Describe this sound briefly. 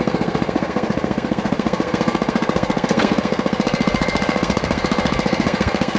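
Small petrol engine of a portable bandsaw sawmill running steadily, a fast, even putter.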